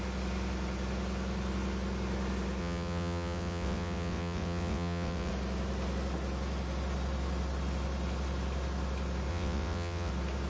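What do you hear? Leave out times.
Band sawmill running steadily as it cuts lengthwise through a thick suar (rain tree) log, a constant loud machine hum with no pauses.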